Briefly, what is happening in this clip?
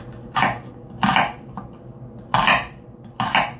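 Chef's knife chopping a red onion on a bamboo cutting board.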